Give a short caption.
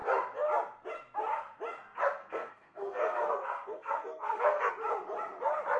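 Dog barking and yapping almost without pause.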